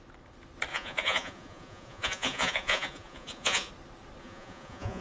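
Typing on a laptop keyboard: quick keystroke clicks in short bursts with pauses between. Near the end a steady background noise comes in.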